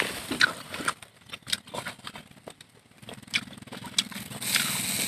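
Small wood cooking fire crackling with scattered light clicks and pops, quieter in the middle. A faint steady hum comes in about three seconds in.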